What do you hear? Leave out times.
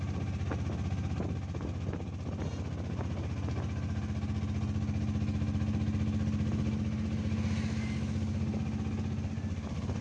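Auto-rickshaw's small engine running as it drives through traffic, its note rising and falling with speed.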